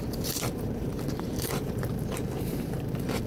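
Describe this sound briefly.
Close-up eating sounds of a person chewing a lettuce, boiled egg and chicken salad: irregular crisp crunches and chewing clicks over a steady low hum.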